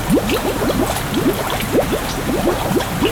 Utena, Lithuania, after the rain
Heavy rain is over. Some gurgling waters in the grass, probably rain-well...like previous recording, this is done with Sennheaiser ambeo headset
Utenos apskritis, Lietuva, 6 August 2022, 14:15